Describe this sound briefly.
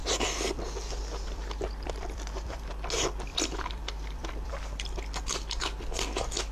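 Close-up eating sounds: wet biting, tearing and chewing of spicy braised sheep meat and offal, with many small crisp clicks. A few louder, longer noisy bursts stand out.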